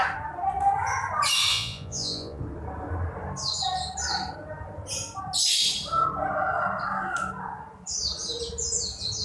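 Young Nias hill myna chick calling as it is hand-fed. Two loud, short, rasping calls come about one and a half and six seconds in, softer calls fall between them, and a quick run of repeated chirps comes near the end.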